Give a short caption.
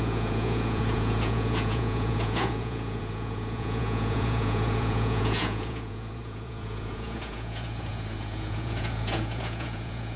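Tata Hitachi EX70 excavator's diesel engine running steadily as it digs, with a handful of sharp knocks from the digging now and then.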